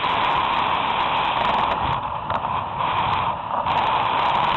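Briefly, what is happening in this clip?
Zip-line trolley's pulleys running at speed along a steel cable.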